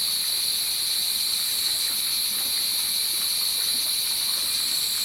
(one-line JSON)
{"title": "華龍巷, 魚池鄉五城村, Nantou County - Morning woods", "date": "2016-06-08 06:47:00", "description": "Cicadas cry, Bird sounds, Small streams\nZoom H2n MS+XY", "latitude": "23.92", "longitude": "120.88", "altitude": "747", "timezone": "Asia/Taipei"}